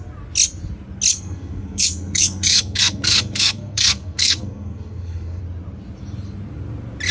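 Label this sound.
shrike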